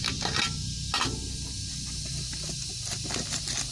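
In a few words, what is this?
small engine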